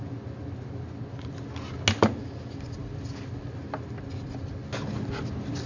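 Two light knocks in quick succession about one and a half seconds in, with a few fainter ticks later, as small wooden pieces are handled and set on a wooden workbench; a low steady hum underneath.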